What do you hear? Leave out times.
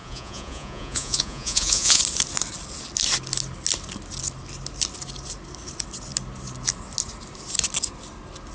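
Small plastic wrapping being crinkled and torn by hand, among many light clicks and taps of handling.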